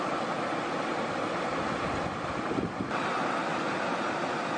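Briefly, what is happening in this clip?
River rapids rushing steadily, an even roar of fast water over rocks.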